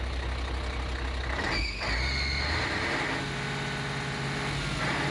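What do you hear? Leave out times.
Mercedes-Benz SK 3538 tipper truck's V8 diesel engine idling steadily, heard first from inside the cab.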